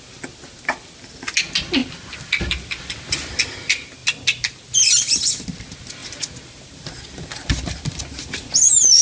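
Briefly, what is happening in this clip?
Month-old miniature bull terrier puppies moving about their pen: many small clicks and scratches of claws on the floor and pee pads.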